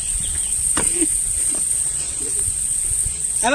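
Steady high-pitched chirring of an evening insect chorus, crickets by the sound of it, with a short voice cry about half a second in and a louder rising shout near the end.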